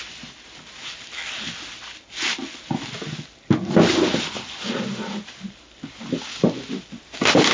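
Bubble wrap crinkling and rustling in uneven bursts as it is pulled off a clear acrylic enclosure, with a couple of sharper knocks of the acrylic box being handled, one about halfway through and one near the end.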